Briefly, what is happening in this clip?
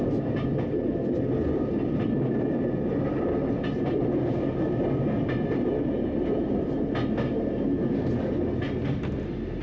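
NER Autocar No. 3170 railcar running along the line: a steady rumble of engine and wheels with repeated clicks over the rail joints.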